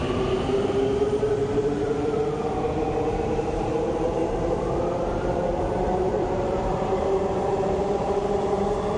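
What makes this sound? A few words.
subway train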